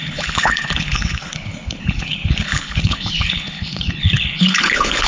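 Old glass bottle being rinsed out under shallow creek water: water sloshing and trickling around it, with a few gurgles as it fills and a louder splash near the end.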